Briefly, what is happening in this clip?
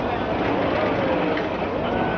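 Bolliger & Mabillard inverted roller coaster train running on its steel track through the vertical loop, a steady loud noise.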